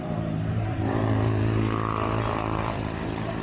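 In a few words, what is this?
vehicle engine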